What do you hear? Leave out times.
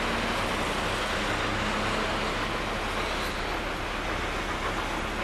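Steam locomotive 3112, a NSW C32-class 4-6-0, working a passenger train at low speed as it approaches, giving a steady, even rush of exhaust and running noise.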